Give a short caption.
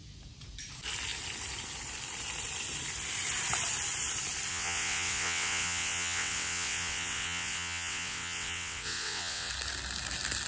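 Stuffed fish sizzling as it fries in oil in a frying pan.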